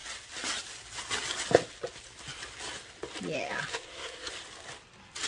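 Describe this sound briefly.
Packaging being unwrapped by hand: crinkling and tearing rustles.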